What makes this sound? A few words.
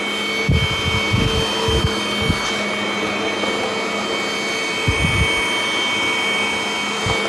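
vacuum cleaner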